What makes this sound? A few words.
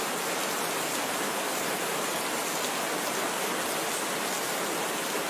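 rain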